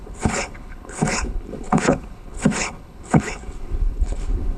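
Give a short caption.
A knife chopping on a wooden cutting board in slow, uneven strokes, about fifteen knocks in all.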